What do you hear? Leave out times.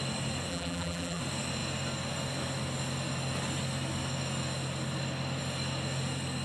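Hammer blows on a steel drift at an Iseki Landhope TU175F tractor's front axle hub housing, metal striking metal. There is a single sharp strike.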